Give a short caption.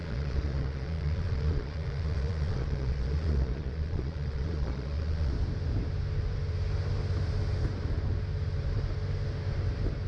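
Tow boat's engine running steadily at speed, over the rush of its wake and wind on the microphone.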